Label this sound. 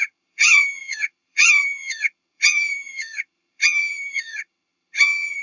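hawk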